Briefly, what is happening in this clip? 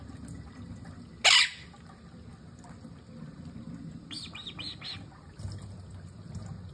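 Quaker parrot bathing in a shallow dish of water under a trickling kitchen faucet: bursts of splashing and wing flapping.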